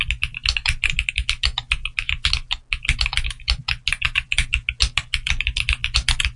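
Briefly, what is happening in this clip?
Fast, continuous typing on a TG67 v3 mechanical keyboard fitted with Gateron Milky Yellow Pro linear switches and Cherry-profile dye-sub PBT keycaps.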